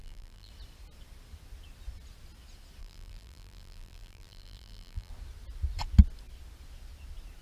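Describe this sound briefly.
Small birds chirping over a low steady rumble, broken by a few knocks.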